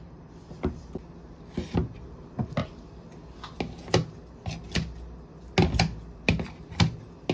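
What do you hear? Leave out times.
A wooden chopstick stirring sauce in a glass mug, clicking and scraping against the glass in irregular taps.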